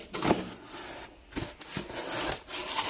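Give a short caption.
Small steel bolts and washers clinking together in the hand.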